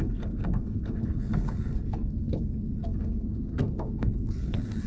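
Outboard motor of a small fishing boat running steadily at trolling speed, with water splashing against the hull in frequent short irregular slaps.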